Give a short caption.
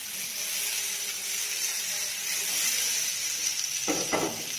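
Salted butter sizzling as it melts and foams in a hot nonstick pan, a steady hiss.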